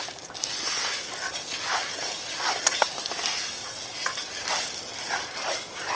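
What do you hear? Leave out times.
Wooden spoon stirring dry oat groats in a pan as they toast over hot coals: the grains rustle and scrape steadily across the pan, with scattered light clicks.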